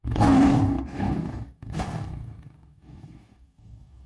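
Lion roaring: a loud roar starts about a quarter second in, a second shorter roar follows at about two seconds, then it trails off into a quieter low rumble.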